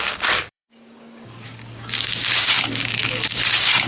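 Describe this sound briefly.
Hands squeezing and pressing slime loaded with foam beads, making irregular crackling, crinkly squishes.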